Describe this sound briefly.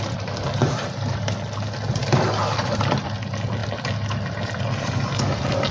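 Meat being stirred in a large aluminium pot on a gas stove: a spoon scrapes and knocks against the pot over a steady background hiss.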